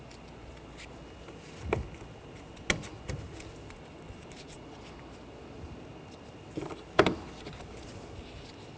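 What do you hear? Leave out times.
Plastic push-pin retainers being pressed into a plastic radiator support cover by hand.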